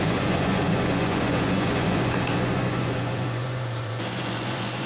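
Kaeser M43 portable compressor running steadily, a constant low hum under an even hiss. It is the compressor that pumps glued polystyrene bead insulation into a cavity wall.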